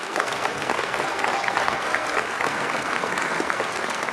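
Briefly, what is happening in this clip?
An audience clapping.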